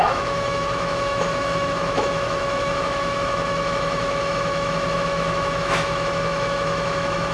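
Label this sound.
milling machine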